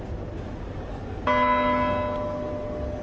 The chimes of a rather antiquated clock bell that overlooks the main precinct in the city centre. Recorded on a busy day and particularly I like the little girls comment at the end. MixPre 3 with 2 x Beyer lavaliers + a Rode NTG3 shotgun mic.